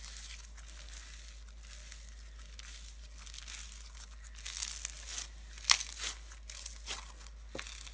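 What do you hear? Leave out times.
Crunchy slime made with instant snow being stretched, folded and squeezed by hand, crackling and crinkling.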